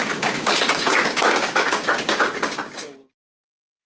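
Audience applauding, a dense patter of hand claps that cuts off suddenly about three seconds in.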